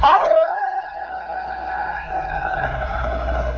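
One long howl-like cry that sweeps up at the start, then holds a steady pitch that slowly sags and fades, over a low steady rumble.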